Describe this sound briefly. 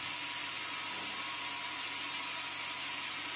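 Band sawmill running, its blade sawing lengthwise through a teak log with a loud, steady mechanical drone.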